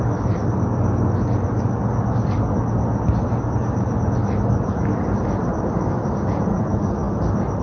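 Crickets chirping in a steady high trill over a low, even hum.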